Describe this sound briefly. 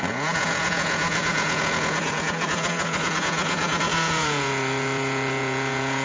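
Portable fire pump's engine running at high revs while pumping water into the attack hoses.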